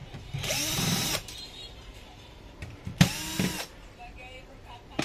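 Cordless power screwdriver run twice in short bursts on screws in a printer's frame, each run spinning up, holding briefly and winding down. A sharp click follows near the end.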